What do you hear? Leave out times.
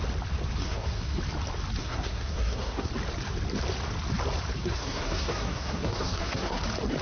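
Wind rumbling on the microphone over the hiss of rain and water on a flooded road.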